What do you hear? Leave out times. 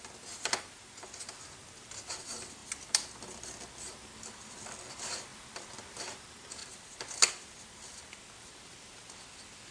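Scattered light clicks, taps and rubbing of thin styrene plastic kit parts being handled and pressed together.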